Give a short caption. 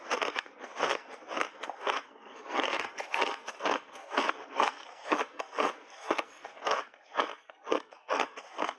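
Close-up crunching of refrozen shaved ice being chewed in big mouthfuls: a fast, unbroken run of crisp, crackly crunches.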